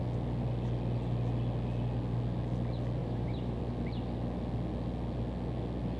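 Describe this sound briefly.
Steady low hum of city street ambience.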